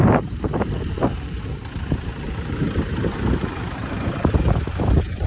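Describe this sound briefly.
Toyota Hilux Revo pickup driving past close by.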